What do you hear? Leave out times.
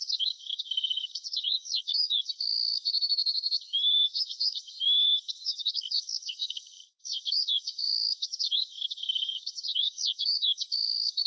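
Birds singing: a busy, high run of chirps, sweeping whistles and short trills, with no low sound at all. It is a short recording looped over and over.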